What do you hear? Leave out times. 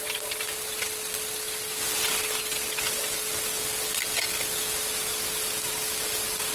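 Kitchen faucet running a steady stream into a stainless sink while cotton towels are rinsed under it by gloved hands, with a steady faint hum underneath.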